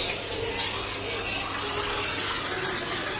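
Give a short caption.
Kitchen tap running, water filling a cup at the sink.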